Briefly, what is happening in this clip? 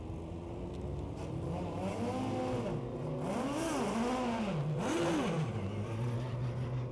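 Race car engines idling.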